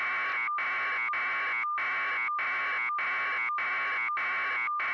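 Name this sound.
buzz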